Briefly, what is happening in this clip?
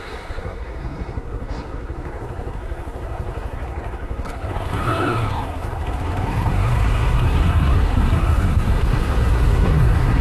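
Scattered handling clicks and knocks.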